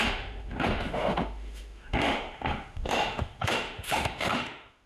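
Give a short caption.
Ninja Creami ice cream maker processing a frozen pint: its motor runs with loud, irregular knocking and clattering as the spinning blade shaves into the frozen block.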